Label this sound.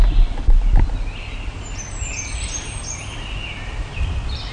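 bird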